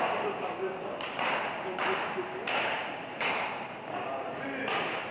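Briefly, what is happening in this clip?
Badminton rally.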